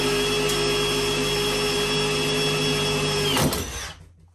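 Power drill running at a steady speed, a 6 mm Milwaukee Shockwave titanium bit boring through 10 mm thick iron. It is switched off about three and a half seconds in and winds down with a fading hum.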